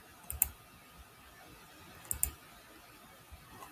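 Computer mouse button clicking: two pairs of sharp clicks about two seconds apart, with a fainter click near the end.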